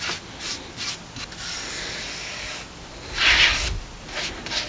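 Paintbrush stroking wood stain onto a wooden hammer handle: soft, faint brushing, about two to three strokes a second, then a longer steady stroke and a louder scuff about three seconds in.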